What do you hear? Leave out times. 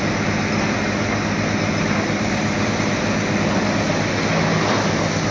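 Tractor diesel engine running steadily under load while it hydraulically tips a trolley-load of sugar cane, over a dense, even machinery din. The engine's pitch wavers slightly now and then.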